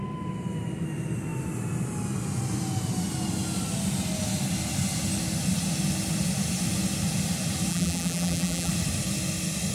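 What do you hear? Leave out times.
Electric multiple unit pulling in and braking to a stop.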